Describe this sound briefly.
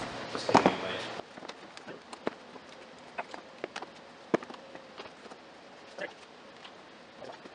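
Scattered clicks, knocks and rattles of a motorcycle seat's plastic base being pushed down and worked onto the frame and fuel tank, which does not fit.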